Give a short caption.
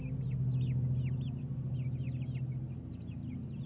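Young Easter Egger and Buff Orpington chickens peeping: many short, falling chirps overlapping throughout. Beneath them runs a steady low mechanical hum, the loudest sound.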